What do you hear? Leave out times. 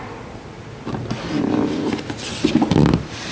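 A cardboard shoebox being handled: a brief rustle.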